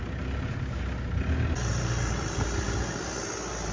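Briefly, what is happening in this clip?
Long-tail boat engine running steadily while the boat is under way.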